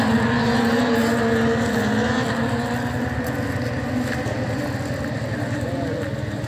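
A motorcycle engine running with a steady drone that slowly fades away, over the murmur of a crowd.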